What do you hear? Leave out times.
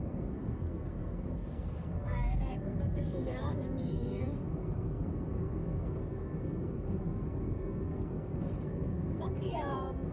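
Steady low road and engine rumble heard from inside the cabin of a car moving at highway speed, with a few louder low thumps.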